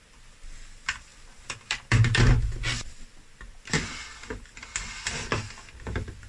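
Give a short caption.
Rotary telephone handset being lifted off its cradle and handled.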